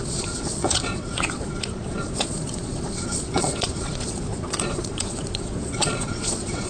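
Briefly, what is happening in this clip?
Close-up eating sounds: a person chewing with scattered sharp mouth and lip clicks, plus occasional light clinks of tableware.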